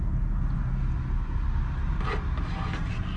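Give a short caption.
Kitchen utensils and containers handled while filling pita wraps.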